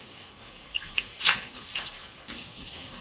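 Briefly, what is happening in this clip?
Chuck roast searing in hot oil in an enameled Dutch oven: a sizzling hiss that swells in spurts.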